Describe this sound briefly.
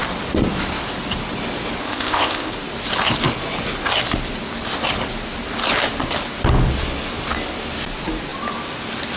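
Hands kneading dough in a glass bowl: soft squishes and clicks with two sharper thumps.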